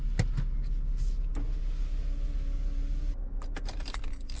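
Camper van engine idling steadily, with a few clicks and rattles from the pleated windshield sunshade. Near the end comes a quick run of clicks as the ignition key is turned, and the engine is being shut off.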